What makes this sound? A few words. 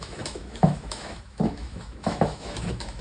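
knocking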